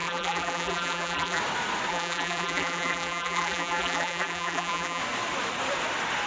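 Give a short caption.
Steady rush of a monsoon waterfall and its rocky stream, with a crowd's voices faintly mixed in.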